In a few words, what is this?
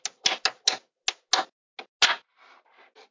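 magnetic balls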